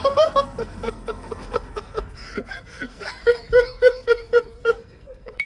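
A person laughing hard in quick repeated bursts, building to louder fits about three and a half seconds in.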